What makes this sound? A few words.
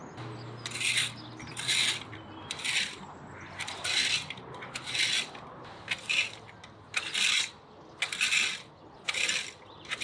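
rake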